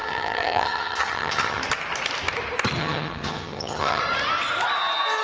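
Volleyball rally on an indoor court. Sharp slaps of hands on the ball and thuds on the floor come in the middle, under shouting and chanting from spectators and players. About five seconds in, a long steady note sets in.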